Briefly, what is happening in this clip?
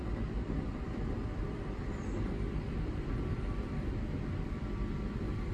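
Electric commuter train running steadily on the track, heard from inside the driver's cab: a continuous, even rumble of wheels and running gear, with faint steady high tones over it.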